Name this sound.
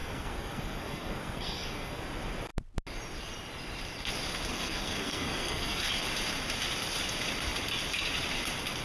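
branches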